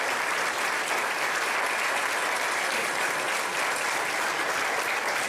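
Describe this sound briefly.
Audience and choir applauding, dense and steady.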